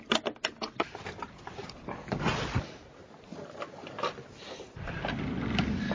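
Quick metallic clinks as a hand works a stainless clip on the boat's stern, then a few knocks; about five seconds in, a steady low hum starts: a Suzuki outboard motor idling on the inflatable dinghy.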